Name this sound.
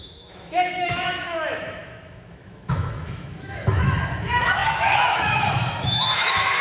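referee whistle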